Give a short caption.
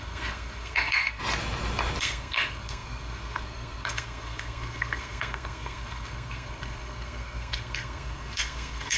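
Tools and metal parts clinking and knocking on a wooden workbench as they are handled and set down.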